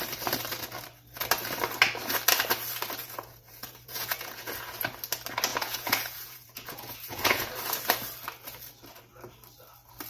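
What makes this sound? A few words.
paper bag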